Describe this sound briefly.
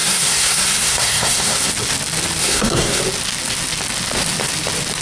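Vegetable pancake sizzling in oil in a nonstick frying pan.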